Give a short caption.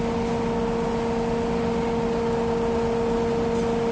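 Heavy crawler crane's diesel engine and hydraulics running steadily under load while hoisting, a constant droning hum with a steady pitched whine.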